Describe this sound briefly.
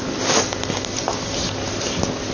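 Puppies shifting and nuzzling against their mother dog on a bed: faint rustling and small movement noises.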